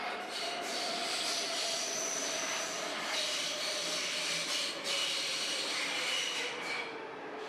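Munich U-Bahn train pulling into an underground station. High wheel squeal sits over the running noise, and a motor whine slowly falls in pitch as the train slows.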